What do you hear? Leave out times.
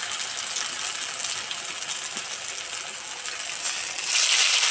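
Batter-coated pieces of wheat-flour dough deep-frying in hot oil in a steel kadai.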